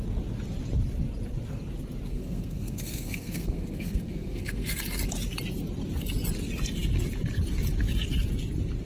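Light clinks and crunches of broken shell and coral rubble being shifted by a gloved hand as it picks up a shell, scattered from about two and a half seconds in, over a steady low rumble.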